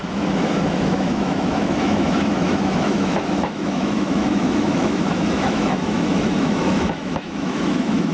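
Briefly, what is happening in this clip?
Heritage train's carriage running along the track: a steady rumble of wheels on rail, with a sharp click or knock now and then.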